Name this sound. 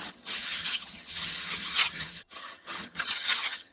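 snow digging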